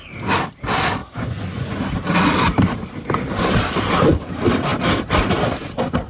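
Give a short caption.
Cardboard box flaps scraping and rubbing in irregular strokes as someone pushes and shifts against them from inside the box.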